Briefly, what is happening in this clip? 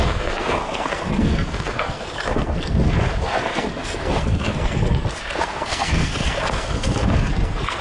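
Wind buffeting the microphone in uneven gusts, with water splashing as a hooked barramundi thrashes at the surface.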